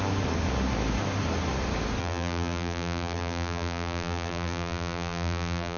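Whitewater rapid rushing over boulders: a steady, even roar of churning water.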